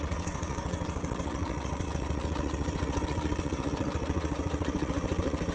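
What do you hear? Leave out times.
Miniature coal-fired steam traction engine under way, running steadily with a fast even exhaust beat and mechanical clatter.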